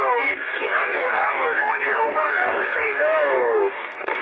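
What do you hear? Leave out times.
CB radio speaker playing voices coming in over the air, thin and narrow-band.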